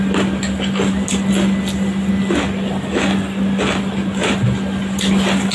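Close-up eating sounds: scattered small clicks and wet smacks of chewing, and fingers mixing rice on a steel plate, over a faint steady hum.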